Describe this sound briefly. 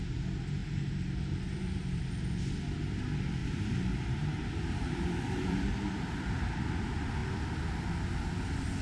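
Busy city street traffic: a steady engine rumble.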